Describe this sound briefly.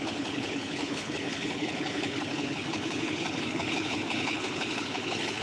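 Dongfeng 4 (DF4) diesel-electric locomotive's V16 diesel engine working hard as it hauls a freight train of tank wagons away from a station: a steady, loud engine drone.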